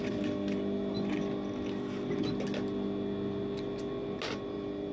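Industrial sewing machine's motor humming steadily while idle between seams, with light clicks and rustles as fabric is handled at the machine, and one sharp click about four seconds in.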